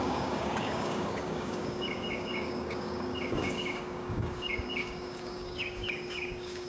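A bird chirping in quick runs of two or three short high notes, repeated every second or so over a steady hum. A single sharp knock comes about three and a half seconds in.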